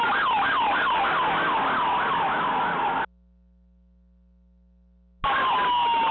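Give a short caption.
Police siren sounding: a falling wail.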